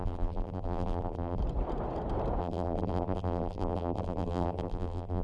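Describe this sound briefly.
Mountain bike descending a rough dirt track: tyre rumble and the bike's rattles and knocks over the ground, mixed with wind buffeting the action camera's microphone.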